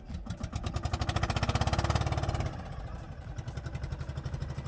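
Small engine running close by, its rapid firing pulses rising to their loudest about one and a half seconds in, then settling to a steady run.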